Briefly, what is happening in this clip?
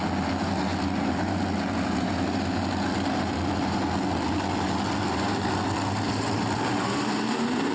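Sprint car V8 engines on a dirt oval.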